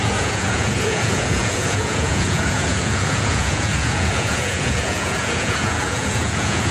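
Covered hopper cars of a freight train rolling past, their steel wheels running on the rails with a steady noise.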